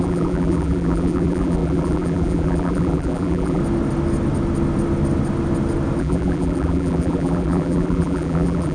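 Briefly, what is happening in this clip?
Electric passenger train running, heard from inside the driver's cab.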